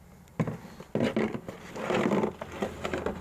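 Handling noise from a plastic fertilizer applicator's hopper: a few sharp knocks a little under half a second in and again about one and a half seconds in, with rustling between, as a plastic pipe and bagged parts are moved about inside it.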